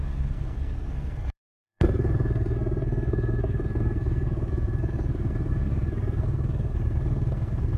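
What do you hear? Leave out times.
Helicopter in flight heard from inside the cabin: a loud, steady rotor and engine drone with a thin, steady high whine.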